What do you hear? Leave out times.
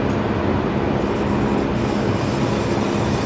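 Rhaetian Railway electric passenger train rolling past close by: a steady rumble of wheels on the track.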